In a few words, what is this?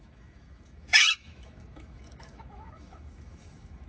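parakeet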